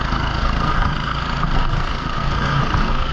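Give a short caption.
A 14 hp rental kart engine running steadily, with a few brief swells in level.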